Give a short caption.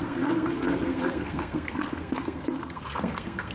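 Watery carbopol-and-water mixture being stirred by hand with a plastic pipe in a plastic bucket: continuous swishing and sloshing, with many small clicks throughout.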